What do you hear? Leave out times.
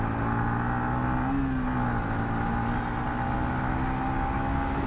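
Yamaha MT-15's 155 cc single-cylinder engine through its stock exhaust, running at cruising speed under wind and road noise. The revs ease off and pick up again a few times.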